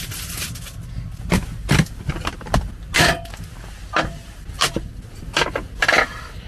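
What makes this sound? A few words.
wooden gear handling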